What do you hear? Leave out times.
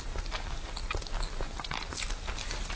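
Close-miked chewing of a soft crepe roll: a person's mouth chewing and smacking, a steady run of many small clicks, through a lapel mic.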